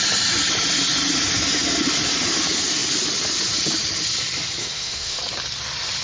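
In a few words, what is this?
rice pouring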